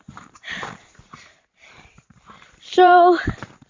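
Footsteps crunching on packed snow, then a short wordless vocal sound from a boy about three seconds in, followed by a soft thud.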